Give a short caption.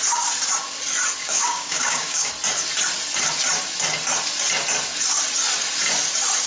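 Beaten eggs sizzling in hot oil in a stainless steel kadai while a steel spatula stirs and scrapes them against the pan, in quick, irregular strokes. The eggs are being scrambled until they set into curds.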